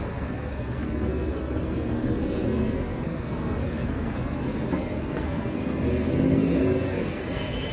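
City street traffic: cars, minibuses and a bus running through a junction, with a Tatra T3 tram moving along its track. A steady rumble swells a little near the end, and short high chirps come one and a half to two and a half seconds in.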